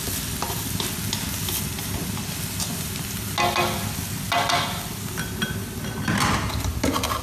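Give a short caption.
Chopped meat sizzling as it is stir-fried in a metal wok.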